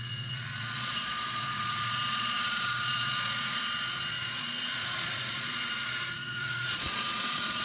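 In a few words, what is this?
power tool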